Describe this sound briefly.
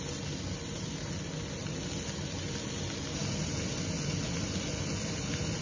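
Lamb leg steaks searing in hot oil in a stainless-steel frying pan over a gas flame: a steady sizzle over an even, unbroken drone.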